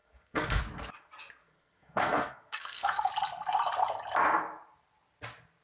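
A thud, then water pumped from an electric air pot pouring into a mug for about two seconds.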